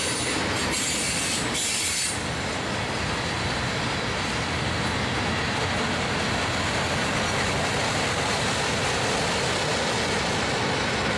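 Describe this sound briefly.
Coal train cars rolling past close by: a loud, steady rumble and clatter of steel wheels on the rails, with a thin, steady wheel squeal above it.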